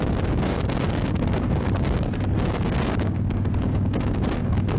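Wind rushing over the microphone at road speed, over the steady low drone of a motorcycle engine at cruising speed.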